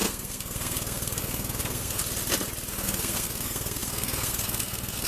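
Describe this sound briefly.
Riding lawn mower's engine running steadily under load while its deck blades cut and shred brush.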